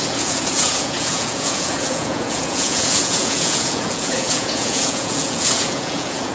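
Room background noise: a steady hiss with a few faint scattered rustles or light knocks.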